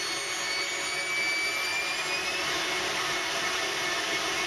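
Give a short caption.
Nitrous oxide rushing from an opened bottle through a dry-ice intercooler box and out its vent tube.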